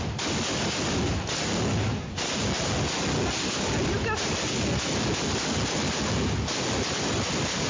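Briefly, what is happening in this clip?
A string of ground firecrackers going off in a dense, continuous rattle of loud cracks, like machine-gun fire.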